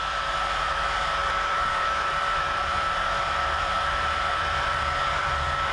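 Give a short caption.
Small handheld hair dryer running.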